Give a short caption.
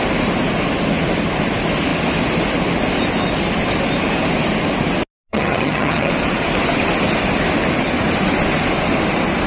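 Floodwater rushing steadily out through the open crest gates of the Somasila dam spillway and churning downstream, a constant wash of water noise.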